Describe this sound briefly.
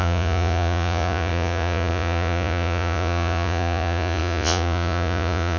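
Mustang skid steer engine running steadily while its six-way wedge wood splitter works ash rounds.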